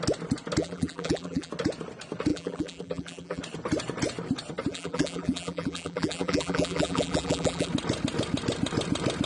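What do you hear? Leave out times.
Restored Bernard W 810 single-cylinder engine running with a steady beat of exhaust pulses, while its carburettor is adjusted with a screwdriver.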